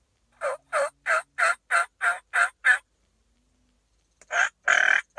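A hunter's turkey call imitating a hen turkey: a run of eight evenly spaced yelps, about three a second, then after a pause of a second and a half a short burst of three or four louder, raspier notes.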